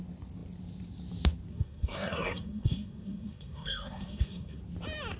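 A very young bottle-fed kitten mewing four times in short, high cries that rise and fall in pitch, with a few faint clicks in between.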